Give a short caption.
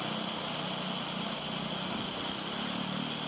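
Airliner jet engines on the runway: an Airbus A320 with IAE V2500 engines rolling out just after touchdown.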